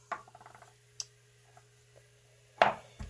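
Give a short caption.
Steel lathe tool bits and small tooling pieces clinking as they are picked up and set down on a bench.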